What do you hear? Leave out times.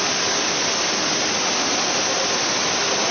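Large tiered waterfall pouring over a broad rock face: a steady, unbroken rushing of falling water.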